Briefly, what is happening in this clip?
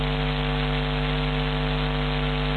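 Steady electrical hum with a layer of hiss, unchanging, the kind of mains hum picked up by a cheap webcam microphone.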